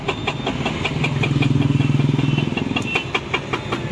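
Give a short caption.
City road traffic: motorcycles, scooters and cars going past.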